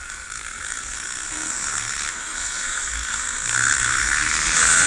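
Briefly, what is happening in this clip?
Enduro motorcycle engine running at speed, with a strong rushing hiss of wind on the microphone.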